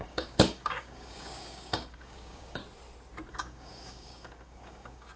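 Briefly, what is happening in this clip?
Plastic case of an ASUS ROG Rapture GT-AX11000 router being pried apart with a thin flathead screwdriver: scattered scraping and handling noise with sharp clicks as the snap clips pop loose.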